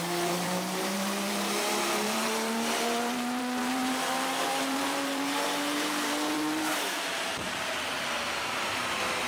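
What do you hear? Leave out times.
The turbocharged 4.0-litre straight-six of an FPV F6 ute is run at full throttle on a chassis dyno.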